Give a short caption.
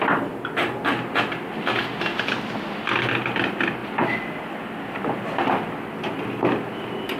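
Manual typewriter being typed on: a quick, uneven run of key strikes.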